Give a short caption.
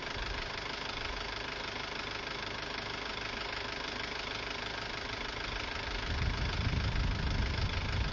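Mitsubishi J53's 4DR6 four-cylinder direct-injected turbo diesel idling steadily.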